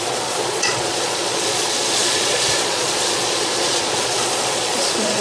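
Minced meat and chopped cauliflower sizzling in a hot frying pan while being stirred with a wooden spoon: a steady frying hiss with one sharp click about half a second in.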